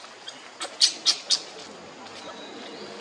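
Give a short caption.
Animal calls: scattered sharp high chirps and clicks.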